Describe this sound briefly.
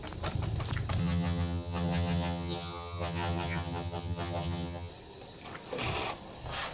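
A worn, splayed-bristle paintbrush dabbed over and over against the painting surface to stipple on paint.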